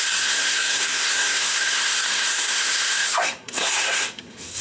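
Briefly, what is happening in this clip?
Die grinder running an aluminum-cutting burr into a cylinder head's exhaust port, a steady high whine with hiss that shifts slightly in pitch as it bites.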